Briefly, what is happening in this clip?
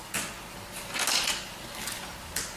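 Scattered light clinks and taps of watercolour painting gear against hard dishware, several at irregular spacing.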